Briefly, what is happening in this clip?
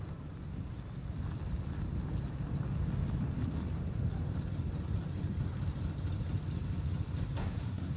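An old pickup truck drives up and comes to a stop.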